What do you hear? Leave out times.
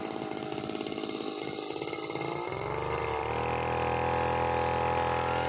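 Backpack brush cutter with a circular blade, its petrol engine running at high revs.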